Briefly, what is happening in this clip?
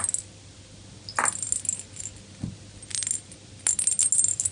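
Holey plastic cat-toy ball jingling as a cat bats it across the carpet, in short bursts about half a dozen times.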